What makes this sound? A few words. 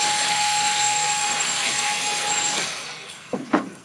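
power tool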